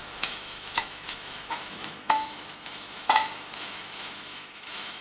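Coriander seeds and dried red chillies being dry-roasted and stirred with a wooden spatula in a stainless steel pan: faint scraping with irregular light clicks, about one or two a second.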